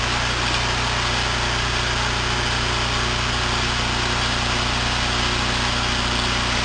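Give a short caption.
Steady low hum and hiss of background noise.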